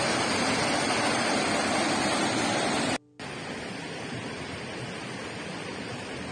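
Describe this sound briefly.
Steady rush of a multi-tiered waterfall.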